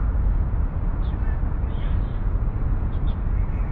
Xinsheng Park - Taipei EXPO Park - in the Park
in the Park, Environmental sounds, Traffic Sound, Tourist, Clammy cloudy, Binaural recordings, Zoom H4n+ Soundman OKM II